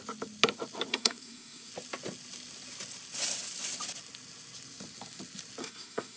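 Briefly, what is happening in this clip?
Eggs frying in a pan while a wooden spatula stirs and scrapes them: a faint sizzle.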